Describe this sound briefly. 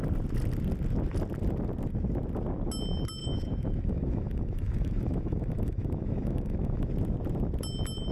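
Steady wind rumble on the microphone while riding along a trail.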